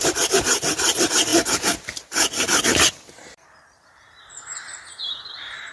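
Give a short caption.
Small Bahco handsaw cutting through a branch resting on a log, in fast, steady back-and-forth strokes.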